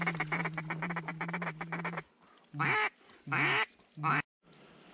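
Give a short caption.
Canada goose calling.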